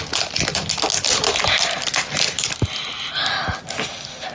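Plastic wrapping on an L.O.L. Surprise ball crinkling and tearing as it is peeled open by hand: a quick run of crackles that thins out after nearly three seconds.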